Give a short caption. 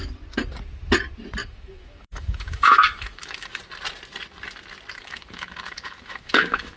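A blackened metal cooking pot knocking and clanking as it is handled on a clay hearth, with a handful of sharp clanks.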